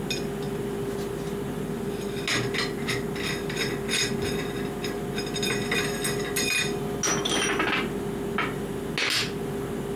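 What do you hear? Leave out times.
Metal parts (steel nuts, washers and rods) clinking and knocking against each other and the workbench as they are handled and fitted together.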